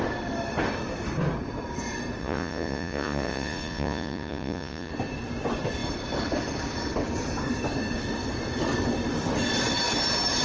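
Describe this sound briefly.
Passenger train wheels squealing on the rails as the train moves slowly through station trackwork, with scattered knocks of wheels over rail joints and points.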